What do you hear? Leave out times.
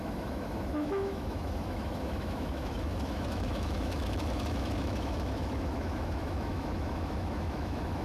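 Class 33 'Crompton' diesel locomotives working a train, their Sulzer engines giving a loud steady drone with a heavy low rumble.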